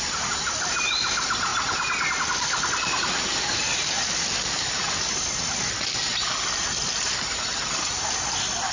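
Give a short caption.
Rainforest ambience.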